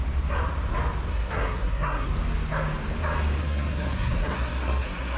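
Town street sounds: a steady low rumble of traffic, with a string of short sounds repeating about twice a second.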